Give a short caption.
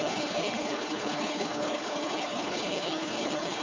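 CM-PRD 120 two-stage plastic recycling pelletizing line running: extruder and strand pelletizer give a loud, steady machine drone with several constant humming tones over a broad hiss.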